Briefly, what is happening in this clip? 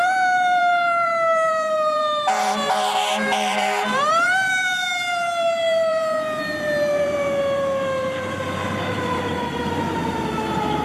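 Fire engine's mechanical siren, wound up again and again with a quick rise and left to coast down in a long falling wail.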